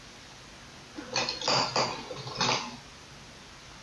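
A few light clicks and taps of wooden pencils knocking together as they are picked up and handled, bunched between about one and three seconds in; quiet otherwise.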